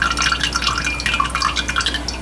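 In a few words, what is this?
dripping grease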